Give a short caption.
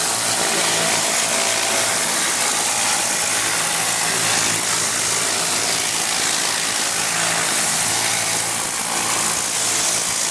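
Compressed air hissing steadily from a Tornador air-powered cleaning gun being worked over an engine bay, with a steady low hum underneath.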